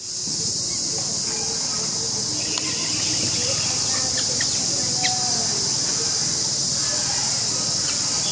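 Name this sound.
insects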